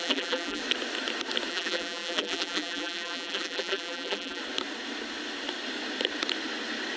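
Steady hiss of rain and muddy water with many scattered sharp ticks, and the wet squelch and splash of hands digging mud and debris out of a flooded, clogged roadside culvert drain.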